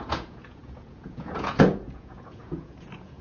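A few short knocks and bumps, the loudest about one and a half seconds in.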